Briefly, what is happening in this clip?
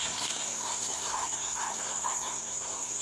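Two dogs play-wrestling on grass, making many short, scattered play noises over a steady high-pitched buzz.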